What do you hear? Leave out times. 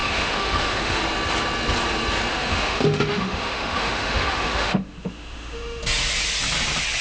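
Working steam locomotive heard across several quick cuts: a steady hiss with clatter.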